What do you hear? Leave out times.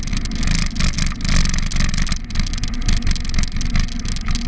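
Wind buffeting the microphone of a camera riding on a moving bicycle: a loud, steady rumble that flickers rapidly, with road and tyre noise mixed in.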